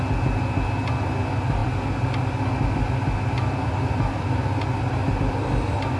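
Steady hiss and rumble of a gas stove burner under a lidded wok that is steaming as its contents cook, with a light sharp tick repeating evenly about every 1.2 seconds.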